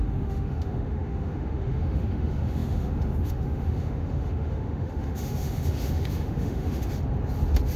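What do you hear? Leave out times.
Steady engine and road noise inside a Toyota's cabin while it drives along at speed, a low even rumble with no change in pace.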